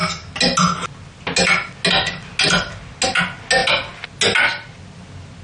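Clothes hangers clicking against a closet rod as garments are hung up one after another: about a dozen sharp clicks, often in quick pairs, that stop about three-quarters of the way through.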